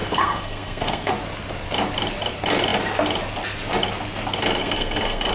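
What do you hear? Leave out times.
Wooden spatula stirring and scraping thick onion-tomato masala around a non-stick kadai, in irregular scrapes and taps. The masala is being fried down until the oil separates.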